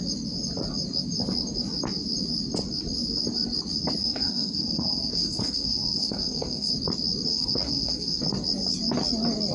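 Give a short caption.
Night insect chorus: a steady, high, pulsing trill.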